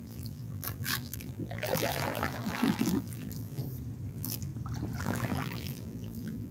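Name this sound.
kayak paddle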